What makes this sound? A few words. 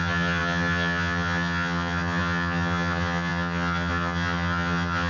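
motorcycle engine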